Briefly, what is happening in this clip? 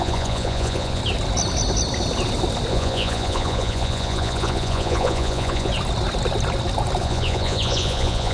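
Water trickling steadily, like a small stream, under a steady high tone. A few brief high bird-like chirps come and go.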